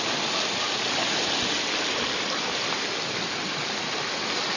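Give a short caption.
Steady rush of floodwater running, an even noise of flowing water.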